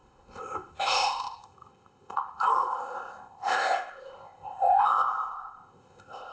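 Young boys gasping and coughing in four short outbursts, two of them loud voiced cries, reacting to the strong taste on the tongue of what they have just eaten.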